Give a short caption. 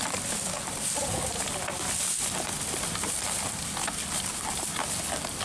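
Cameroon sheep feeding on dry hay: the hay rustles and crackles in many small irregular clicks as they pull at it and chew.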